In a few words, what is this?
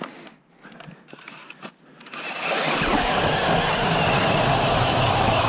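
ice auger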